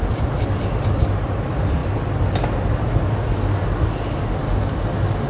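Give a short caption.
A small brush scrubbing a phone's UFS memory chip clean in a reballing holder: runs of light scratching strokes.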